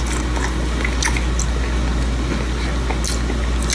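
Close-up chewing of breaded fried fish, with a few short crisp clicks from the mouth over a steady low hum.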